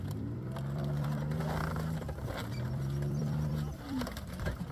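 Engine of a 17-ton tracked armoured vehicle revving hard in two long pulls, each rising in pitch, as it climbs over and crushes a car; the engine eases off about four seconds in. Clanking tracks and crunching sheet metal run underneath.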